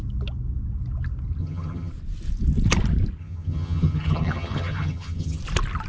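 Canoe paddle strokes in calm river water: splashing and trickling water from the blade, with a few sharp knocks, starting about halfway through. A low rumble runs underneath.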